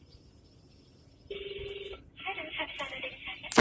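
A telephone ringing once, a short trilling ring about one and a half seconds in, in broadcast radio audio. Near the end comes a loud, sudden burst of noise.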